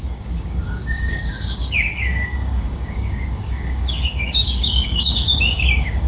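Small songbird chirping: a few short chirps about one and a half seconds in, then a quick run of high twittering notes around four and a half to five and a half seconds in, over a steady low rumble.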